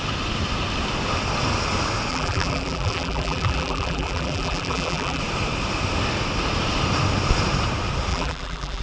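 Surf washing over a rocky shore with wind on the microphone, a steady rushing noise that drops abruptly about eight seconds in.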